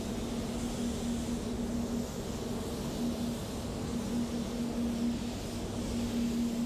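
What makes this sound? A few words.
spray gun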